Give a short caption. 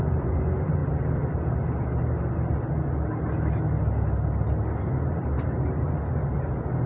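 Long-distance coach's engine and road noise heard from inside the passenger cabin: a steady low rumble with a faint hum.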